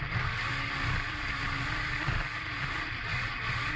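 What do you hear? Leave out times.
Honda CBR1000 inline-four motorcycle engine in a homemade crosskart buggy, driven hard over sand and revving up and down over and over, with wind rushing past the front-mounted camera.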